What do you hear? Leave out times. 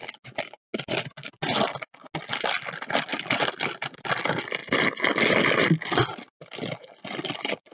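Clear plastic packaging bag crinkling and rustling as it is handled around a small rubber diamond-painting roller, in irregular bursts with short pauses.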